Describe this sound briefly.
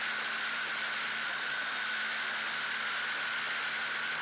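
Onboard sound of a BMW R1200GS's boxer-twin engine pulling at road speed under a loud rush of wind, with a constant high whine.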